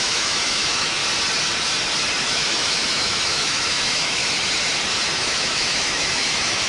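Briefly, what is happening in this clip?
Mushtaba bridge-type stone saw's large circular blade cutting through a row of granite blocks: a loud, steady, high hissing grind.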